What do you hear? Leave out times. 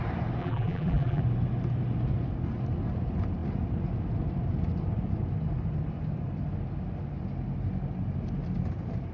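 City bus in motion, heard from inside: a steady rumble of engine and road noise.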